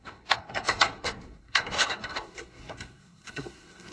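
Irregular clicks and short scrapes of metal parts and tools being handled while an alternator spacer and mounting bolt are worked into place on a 289 V8, busiest in the first two seconds and again briefly near the end.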